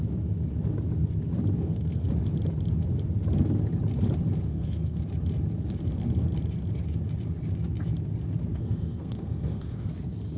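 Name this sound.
vehicle engine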